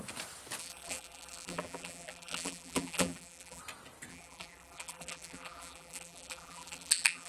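Border collie's paws and claws tapping on wooden deck boards as it moves about, in irregular light clicks, with a few louder knocks about one and a half to three seconds in and two sharp clicks near the end.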